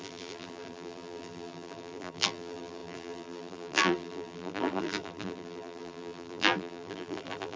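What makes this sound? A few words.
pry bar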